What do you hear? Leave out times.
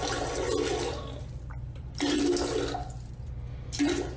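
Toilet flushing.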